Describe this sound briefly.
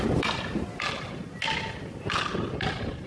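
Eskrima fighting sticks clacking against each other in a double-stick sparring drill.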